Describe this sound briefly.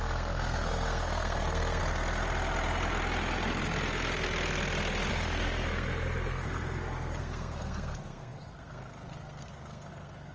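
Farm tractor's diesel engine running steadily while pulling a bed-former through tilled soil to make raised beds.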